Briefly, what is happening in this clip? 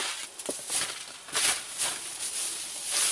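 Evergreen boughs rustling and crackling as handfuls are laid and pressed onto a browse bed, an irregular run of swishes and short snaps of needles and twigs.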